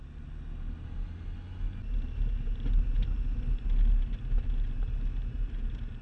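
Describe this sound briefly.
Honda Gold Wing touring motorcycle riding along a winding road.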